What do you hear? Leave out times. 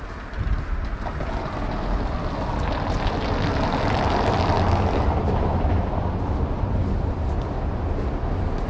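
Loud, steady rumble of passing vehicles.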